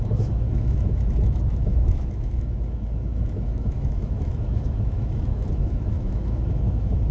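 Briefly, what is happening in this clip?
Car driving over a rough, rutted sandy dirt track, heard from inside the cabin: a steady low rumble of engine and tyres.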